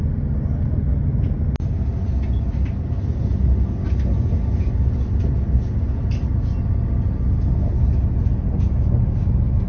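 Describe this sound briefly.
Steady low rumble of a train running, heard from inside the carriage.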